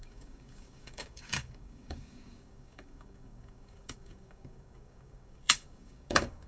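Flush-cut side cutters snipping the excess component leads on the back of a circuit board: several separate sharp clicks a second or more apart.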